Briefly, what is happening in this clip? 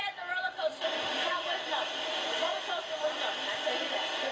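Indistinct voices from a home video playing through a television speaker, over a steady hiss.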